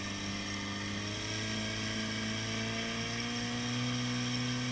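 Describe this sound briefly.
1954 Johnson Seahorse 10 hp two-stroke twin outboard running under way in forward gear.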